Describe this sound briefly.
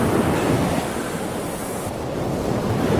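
Heavy storm surf breaking and churning.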